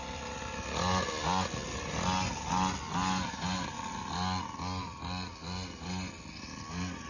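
Small two-stroke engine of a kid's mini dirt bike, running and then revved in quick throttle blips about twice a second from about half a second in.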